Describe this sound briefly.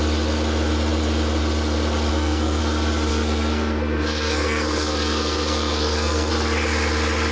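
Long-tail boat's engine running steadily under way, heard from aboard: one even drone that holds its pitch, with a steady hiss above it.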